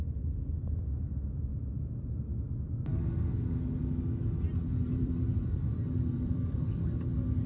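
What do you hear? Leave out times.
Car driving.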